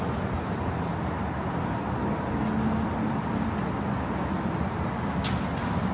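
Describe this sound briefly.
City street traffic: a steady wash of passing cars and buses with low engine rumble.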